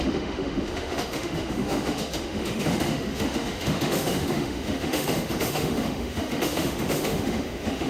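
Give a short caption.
JR West 683 series electric limited express train, twelve cars, pulling into the station: a steady rolling rumble.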